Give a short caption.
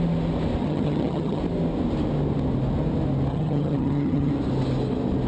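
Porsche 944 Spec race car's four-cylinder engine heard from inside the car at racing speed, over steady road and wind noise.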